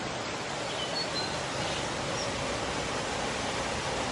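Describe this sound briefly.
Steady rushing background noise with faint, short high bird chirps scattered through it.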